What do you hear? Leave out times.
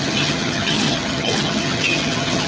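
An egg frying and sizzling in oil in a wok while a metal spatula scrapes and taps against the wok again and again to scramble it.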